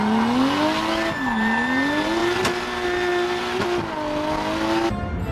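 Drift car engine revving up and down while sliding, heard from inside the cabin, with tires squealing. The revs drop sharply at the start and again about one and a half seconds in, then climb and hold high; near the end the sound changes abruptly to a more distant car on the track.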